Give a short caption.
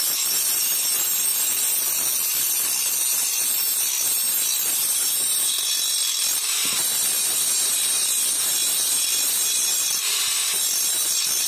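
Handheld electric angle grinder grinding a steel cleaver blank cut from an old leaf spring: a steady, high grinding noise of the disc on the steel, running without a break.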